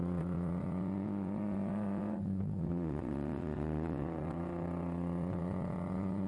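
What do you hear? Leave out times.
Supercharged 427 cubic-inch V8 of a Shelby Super Performance Cobra driven hard around a track, heard from the open cockpit.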